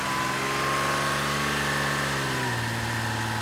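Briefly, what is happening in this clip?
A 1980 Honda CBX's air-cooled inline-six engine catches and runs smoothly on choke at a fast idle.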